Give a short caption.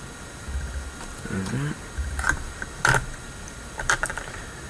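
A few sharp clicks and knocks.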